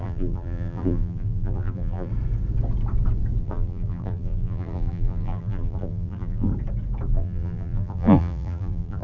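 Small waves lapping and slapping against the hull of a small fishing boat: irregular light knocks over a steady low rumble, with one louder slap near the end.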